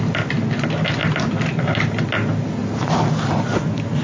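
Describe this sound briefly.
Computer keyboard keystrokes, a run of short irregular clicks as a short command is typed, over a faint steady low hum.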